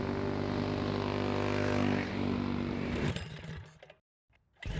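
Small single-cylinder go-kart engines running at a steady speed as two off-road go-karts drive along a dirt trail. The sound fades away about three to four seconds in, followed by a moment of silence.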